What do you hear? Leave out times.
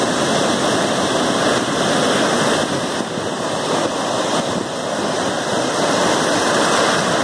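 Sea waves breaking and washing up the shore: a continuous rush of surf.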